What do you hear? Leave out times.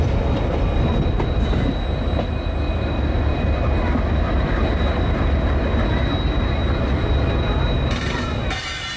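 Train wheels rolling on rail, with a dense low rumble and thin high-pitched wheel squeal.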